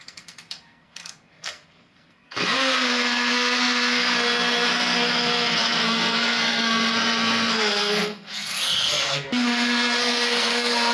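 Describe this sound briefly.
Bosch cordless drill running with a steady whine as it bores holes into the wall.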